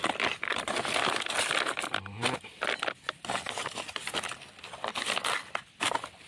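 A plastic rice sack crinkling and rustling as it is pulled back off a wire-mesh trap, with scattered sharp crackles and clicks.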